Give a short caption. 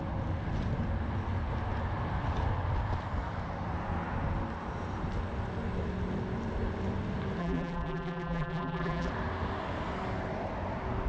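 Riding noise of an electric scooter rolling along a paved path: a steady low rumble from the wheels and passing air.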